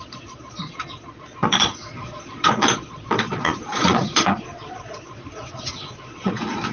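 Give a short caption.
Oiled hands patting and squeezing a soft ball of mashed chicken-and-potato mixture into shape: irregular soft slaps and sharp clicks, about a dozen in all.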